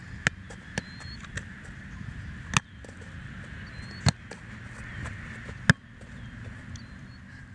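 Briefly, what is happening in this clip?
A soccer ball being juggled: the ball's touches off the foot and knee give sharp, irregularly spaced thumps, about seven strong ones, over a steady low rumble.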